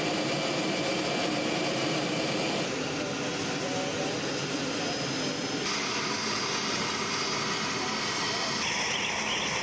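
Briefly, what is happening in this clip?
AH-64 Apache attack helicopter running, with the whine of its twin turboshaft engines and the noise of its rotor.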